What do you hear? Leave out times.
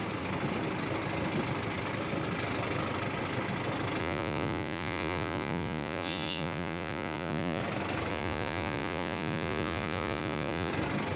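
Mahindra Arjun 605 DI tractor's turbocharged diesel engine running steadily while the tractor drives along a road, heard from the driver's seat.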